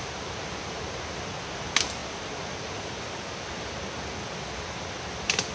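Sharp snaps of vegetation being broken in forest undergrowth: one at the start, one about two seconds in, and a quick double snap near the end, over a steady rushing hiss.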